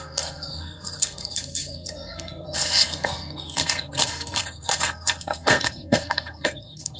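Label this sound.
knife cutting vegetables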